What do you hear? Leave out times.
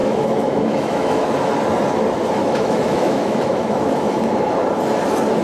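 Appenzeller Bahnen electric train running on its track: a steady rumble of wheels and running gear with a few clicks from the rails.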